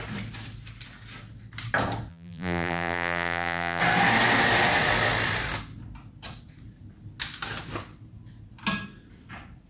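Cordless drill-driver running for about three seconds, driving a self-drilling screw through the ceiling profile. A few sharp clicks of handling come before and after it.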